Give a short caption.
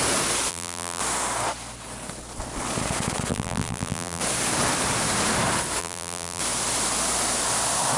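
Sewn fabric travel pouch for crystals being crumpled and rubbed close to the microphone as an ASMR sound, giving soft rustling swishes that swell and fade.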